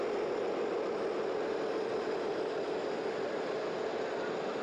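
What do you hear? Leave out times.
Radio-controlled scale model Liebherr LTM 1090 mobile crane running, a steady mechanical drive noise with a hum in the first part.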